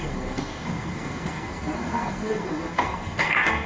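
Four-ball carom billiards shot: the cue tip strikes the ball and the hard carom balls click against each other, several sharp clicks in the last second, the loudest about three and a half seconds in.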